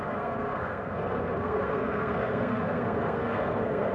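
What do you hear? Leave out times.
Volcanic vent degassing with lava spatter.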